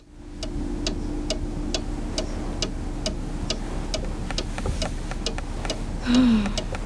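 Steady, even ticking, a little over two ticks a second, over a low hum, with a brief falling tone about six seconds in.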